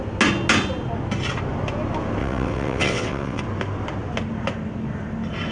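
Metal spatula clanking and scraping against a large flat griddle pan as a heap of noodles is tossed and chopped. Two loud clangs come about half a second in, followed by scattered lighter clicks.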